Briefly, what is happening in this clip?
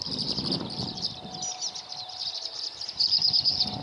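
A flock of small birds twittering overhead: a steady, high chatter of many short calls.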